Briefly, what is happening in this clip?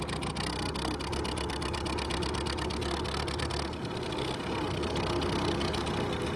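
Willys jeep's four-cylinder engine running steadily under way on only three cylinders, one cylinder dead, heard from inside the canvas-topped cab.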